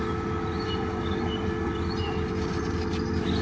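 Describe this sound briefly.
Diesel locomotive idling at a standstill.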